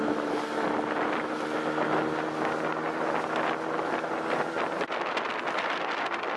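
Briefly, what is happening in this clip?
Bass boat's outboard motor speeding up.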